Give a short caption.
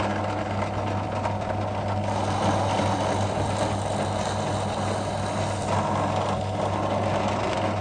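A few knocks and clicks.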